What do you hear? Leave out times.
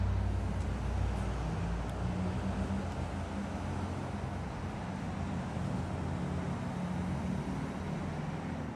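Road vehicle noise.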